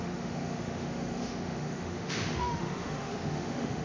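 A stopped subway train's steady ventilation hum. A little over two seconds in comes a short hiss of air as the car doors slide open, then a faint brief tone.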